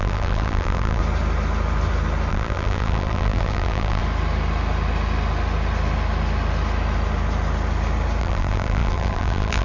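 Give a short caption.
Ford TW-20 tractor's six-cylinder turbo diesel running steadily while it pulls a New Holland 644 round baler through a hay windrow.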